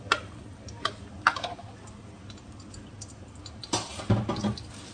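Light clicks and taps of kitchenware around a wok on a gas hob as beaten egg fries, with a louder clatter about four seconds in.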